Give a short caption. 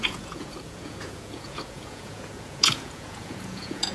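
Close-miked chewing of a soft food.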